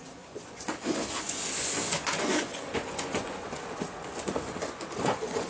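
A cardboard box being set down and its flaps opened and handled by hand: scattered taps, knocks and scuffs on the cardboard, with a longer rubbing rustle about one and a half seconds in.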